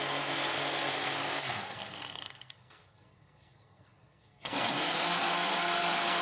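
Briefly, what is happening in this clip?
Panasonic mixer grinder motor running with its blender jar, blending gram flour and lassi into a batter.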